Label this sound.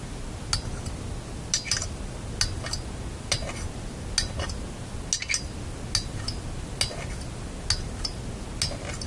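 magnet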